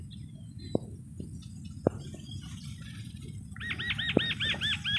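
A bird calling in the last second and a half: a quick run of about eight arching notes, roughly five a second. A few faint clicks come earlier over a low background hum.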